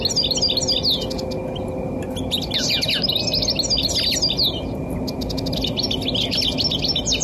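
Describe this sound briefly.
Several small songbirds twittering and chirping continuously, with many quick calls overlapping.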